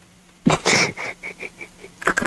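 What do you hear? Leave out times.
A man's sudden, stifled burst of laughter, breath forced out through the nose, trailing off in a run of short breathy pulses.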